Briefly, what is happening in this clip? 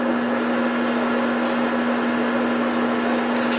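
Steady machine hum with one strong low tone, with a few faint clicks scattered through it.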